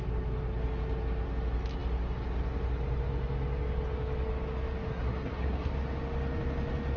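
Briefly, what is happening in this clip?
Roman diesel truck running flat out near its top speed, heard from inside the cab: a loud, steady deep engine drone, with a faint whine rising slowly in pitch as the truck gains speed.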